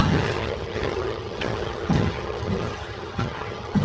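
Kitchen tongs tossing spaghetti in a steaming pot. The sound is soft, with a sharp click just after the start and a few faint knocks of the tongs against the pan over a low, steady hiss.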